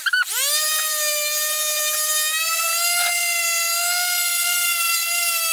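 Electric random orbital sander switched on. Its motor whine rises in pitch over the first second as it spins up, then holds a steady pitch while it sands rust off the steel head of a hatchet.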